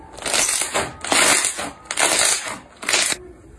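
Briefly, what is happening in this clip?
Thick white slime pressed and squeezed by hand, giving about eight loud crackling, crunching bursts, one with each press.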